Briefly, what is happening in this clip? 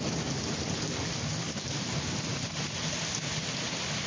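Steady rain hissing throughout.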